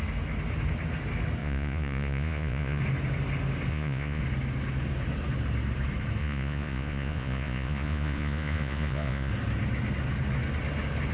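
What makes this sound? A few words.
truck engine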